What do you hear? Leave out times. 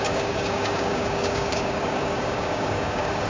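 Steady cockpit noise of a Boeing 737 Classic full flight simulator on approach: an even rush with a constant mid-pitched hum, and a few faint clicks.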